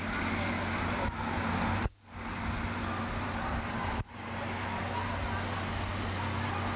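Steady outdoor rumble and hiss with a low, even hum, cut off briefly twice where the camcorder recording is edited.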